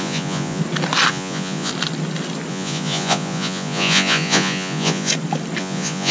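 Scattered light scuffs, clicks and rustles of a man handling a large fish with a cloth and stepping in flip-flops on stone, over a faint steady low hum.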